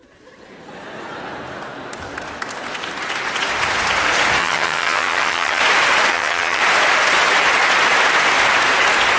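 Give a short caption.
Large concert-hall audience applauding.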